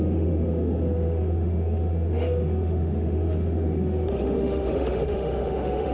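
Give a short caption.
Takeuchi TL250 compact track loader's diesel engine running steadily, heard from the operator's seat.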